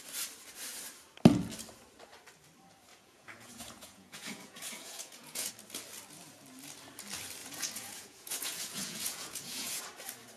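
Paper rustling and crinkling as hands press and fold paper over the end of a wooden former, with one sharp knock about one and a half seconds in, the loudest sound.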